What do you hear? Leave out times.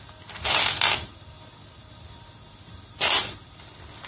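Loose plastic Lego bricks clattering and shifting under the feet of a four-legged, servo-driven walking robot as it steps.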